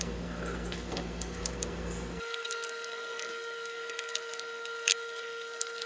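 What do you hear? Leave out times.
7x14 mini lathe running and taking a turning cut on a 5-inch aluminum piece: a steady motor whine and hum with scattered sharp ticks.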